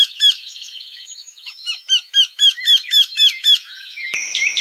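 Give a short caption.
Birds chirping and singing.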